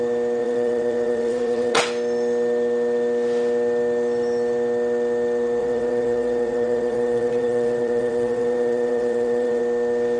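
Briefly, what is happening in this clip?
Electric potter's wheel motor running at a constant speed, a steady electric hum.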